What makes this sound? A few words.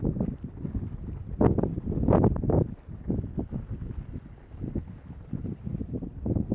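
wind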